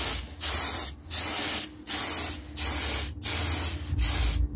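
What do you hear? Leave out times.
Aerosol can of workable fixative sprayed over a charcoal drawing in short hissing bursts. A few bursts come first.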